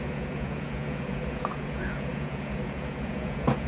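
Low steady room hum as fine protein powder is tipped from a plastic scoop into a plastic shaker cup, with a faint click about one and a half seconds in and a single sharp tap near the end.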